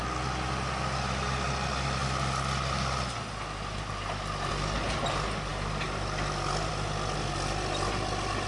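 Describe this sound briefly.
Heavy skidder's diesel engine running steadily.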